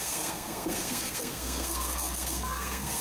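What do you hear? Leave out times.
Whiteboard marker rubbing across a whiteboard in short drawing strokes.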